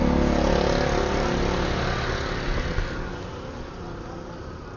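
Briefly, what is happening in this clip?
A motorbike engine running close by in street traffic.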